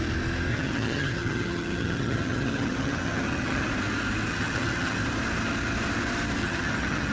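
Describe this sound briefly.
Motorcycle engine under way, its revs climbing and falling again and again through the bends.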